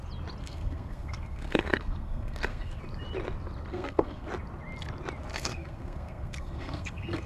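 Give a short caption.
Crisp bites and chewing of raw cucumber and other fresh vegetables, a scattered series of sharp crunches close to the microphone.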